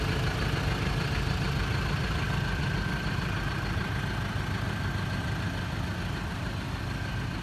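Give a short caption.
Engines of parked 4x4 pickups and SUVs idling steadily.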